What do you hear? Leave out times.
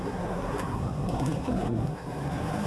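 Car engine and road noise heard from inside the cabin while driving slowly, steady throughout.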